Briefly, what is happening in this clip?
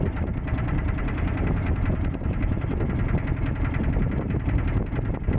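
Motorboat engine running steadily at an even speed, with a fast regular beat.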